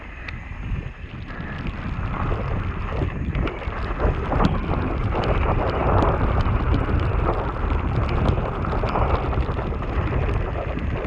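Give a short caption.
Mountain bike ridden fast downhill, heard from an onboard action camera: wind buffeting the microphone, tyres rolling over a wet gravel and dirt trail, and the bike knocking and rattling over stones, swelling and easing with the ride.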